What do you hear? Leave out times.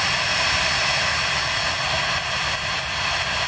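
Twin Pratt & Whitney Canada PW545C turbofans of a Cessna Citation XLS+ business jet running at taxi power: a steady jet rush with a high-pitched whine.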